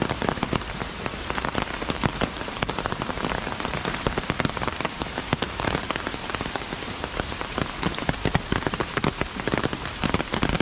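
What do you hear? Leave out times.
Steady heavy rain, with a dense spatter of sharp drop strikes close by.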